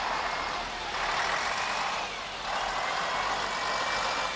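Diesel engine of an Ikarus city bus running as the bus drives past close by, with a brief dip in the noise about halfway through.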